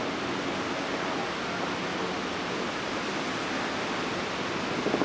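Iguazu Falls' many cascades plunging into the river: a dense, steady rush of falling water with no let-up.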